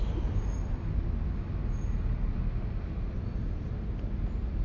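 Steady low outdoor background rumble, with a few faint brief high tones now and then.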